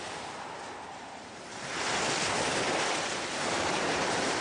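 Ocean surf washing ashore in two swells, the louder one about two seconds in and a slightly softer one near the end.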